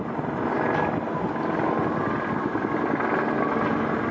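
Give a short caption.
Bell 214B firefighting helicopter flying overhead, its rotor and turbine running steadily. A fire-truck siren wails slowly up and down behind it several times.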